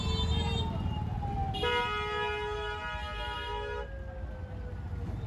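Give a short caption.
Motor vehicle horns honking in busy street traffic.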